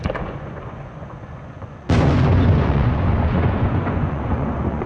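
Large aerial firework display shell going off with one deep, sudden boom about two seconds in that echoes on at length around a valley. At the start the echo of an earlier boom is fading, with a few sharp pops just after it.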